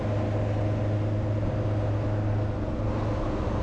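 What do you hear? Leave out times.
Boat's outboard motor running steadily under way, a low even drone over the rush of water and wind against the hull.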